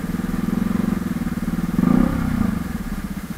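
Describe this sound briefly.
Bajaj Pulsar RS200's single-cylinder engine running at low speed over a rocky water crossing and rough track.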